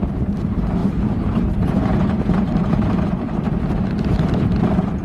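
Engine and tyre noise of a safari truck driving along a dirt track, heard from inside the cab: a steady low drone with no change in speed.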